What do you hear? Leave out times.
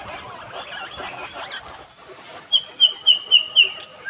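Birds chirping: short high chirps, quick runs of chirps and fast trills.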